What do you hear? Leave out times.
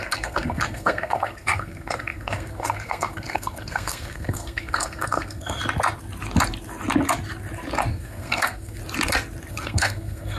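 A chow chow chewing its food from a bowl.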